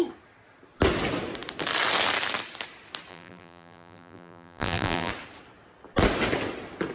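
Handheld multi-shot firework tube (a roman-candle-style ten-shot) firing: about five sharp bangs, two of them in a quick pair, each followed by a fizzing hiss as the shot leaves, the longest hiss after the second bang.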